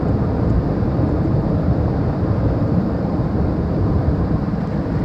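Steady rushing of a swollen mountain stream running high and fast, an even noise heavy in the low range.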